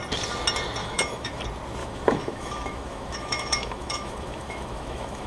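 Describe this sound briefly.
Light metallic clicks and clinks as a valve spring compressor is handled on a bare aluminium OM642 diesel cylinder head.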